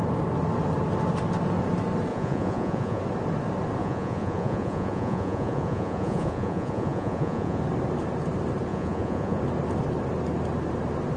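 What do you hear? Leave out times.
2012 Ford Fiesta driving with little acceleration, heard from the dashboard inside the cabin: a steady low engine hum under road and tyre noise.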